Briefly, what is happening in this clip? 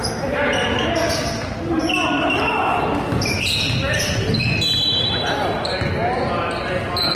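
Basketball bouncing on a hardwood gym floor amid indistinct voices of players and spectators, echoing in a large gym.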